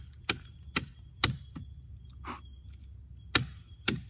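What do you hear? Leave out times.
Hatchet chopping a wooden stick braced against a log.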